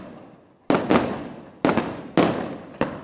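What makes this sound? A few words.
fireworks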